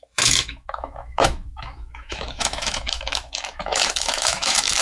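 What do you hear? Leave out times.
Trading-card box packaging being torn and crinkled open by hand, with scattered sharp clicks and taps of handling.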